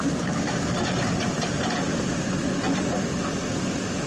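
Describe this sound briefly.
Kobelco SK200 hydraulic excavator's diesel engine running steadily under load as it digs, with irregular knocks and clatter of stones and the steel bucket against rock.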